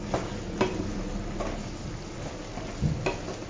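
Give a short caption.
Spatula stirring boiled chickpeas into a thick masala gravy in a kadhai.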